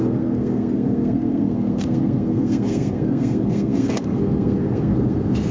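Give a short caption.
A car driving at a steady speed, heard from inside the cabin: a steady engine and road hum.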